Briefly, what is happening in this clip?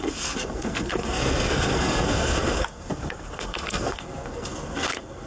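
Muffled wind rumble and camera handling noise on a microphone dulled by makeshift windproofing, with scattered clicks and knocks.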